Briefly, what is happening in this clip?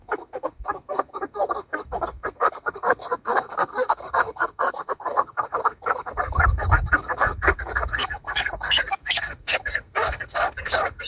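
Chukar partridge calling: a long run of short, rapidly repeated chuck notes, rising and falling in strength.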